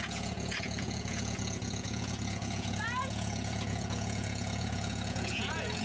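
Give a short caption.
Portable fire pump engine running steadily.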